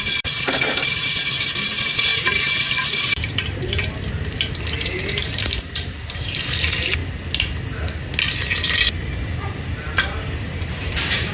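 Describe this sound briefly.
Cooking oil poured into an aluminium pressure cooker, with scattered clicks and knocks of utensils.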